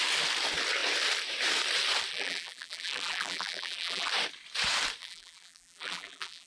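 Footsteps crunching through dry fallen leaves, a crunch about every half second to a second, growing sparser and quieter near the end.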